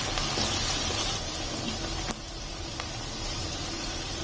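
Diced carrots and tempering seeds frying in hot oil in an iron kadai, a steady sizzle, stirred with a wooden spatula at first. A single click a little over two seconds in, after which the sizzle is quieter.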